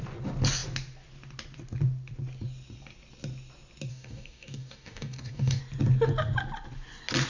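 Alka-Seltzer tablet pieces and a bottle cap handled at the neck of a glass bottle of water and vegetable oil: a run of small clicks and taps with soft knocks, and a faint fizzing hiss from the dissolving tablets in the middle. One sharp click near the end.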